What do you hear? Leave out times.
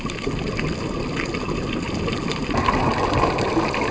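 Underwater sound of a scuba diver's exhaled bubbles rushing and gurgling, swelling and ebbing irregularly, heard muffled through a camera's waterproof housing.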